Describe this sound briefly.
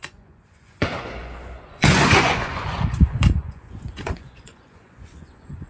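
Shots from a Charles Boswell 16-bore side-by-side hammer gun, each a sharp report with a ringing tail.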